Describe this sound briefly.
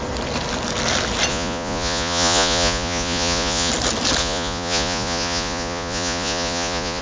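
Fried chicken being torn apart by hands in disposable plastic gloves: irregular crinkling of the glove plastic and crackling of the crisp skin as the meat is pulled apart, in short bursts.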